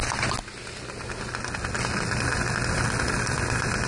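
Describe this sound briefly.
Beer-can alcohol stove burning with a ring of blue jet flames, giving a steady soft hiss with light crackling.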